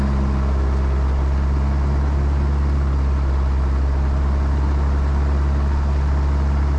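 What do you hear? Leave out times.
Piper light aircraft's piston engine running steadily at low power, a constant deep drone heard from inside the cabin.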